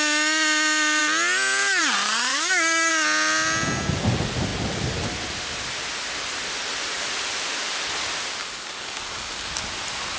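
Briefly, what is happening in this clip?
Husqvarna two-stroke chainsaw starting up and running at high revs.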